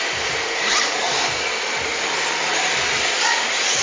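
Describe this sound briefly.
Electric RC drift cars running.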